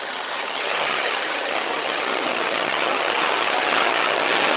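Sea surf breaking and washing over the shore rocks close by: a steady rush of water that grows a little louder.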